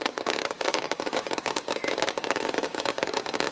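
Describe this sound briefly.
Fireworks display at the height of a barrage: a dense, unbroken stream of pops, bangs and crackling from many shells and crackle stars bursting at once.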